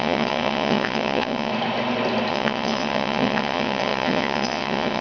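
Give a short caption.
Bathtub faucet running into a tub of bubble-bath foam: a steady rush of filling water with a low hum under it and scattered faint clicks.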